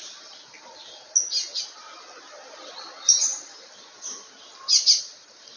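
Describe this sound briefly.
Young double-collared seedeater (coleiro) in brown plumage calling.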